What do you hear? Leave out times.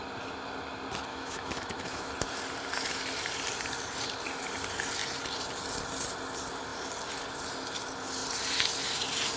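Sandpaper rubbing against a walnut turning spinning on a wood lathe, over the lathe's steady hum.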